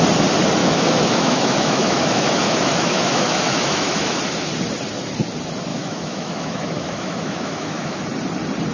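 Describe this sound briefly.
Sea surf breaking and washing up a sandy beach.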